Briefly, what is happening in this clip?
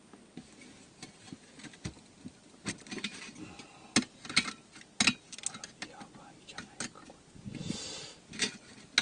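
Irregular metal clinks, taps and scrapes as the parts of a small metal camping-stove stand are handled and set down on a stainless steel tray.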